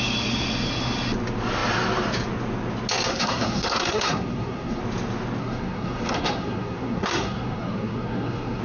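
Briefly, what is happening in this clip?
A stainless pneumatic donut dough dispenser being loaded and worked.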